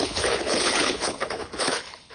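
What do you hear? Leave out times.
A snow brush scraping and crunching through ice pellets and crusted ice on pavement, in quick irregular strokes.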